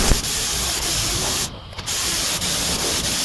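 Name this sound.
spray gun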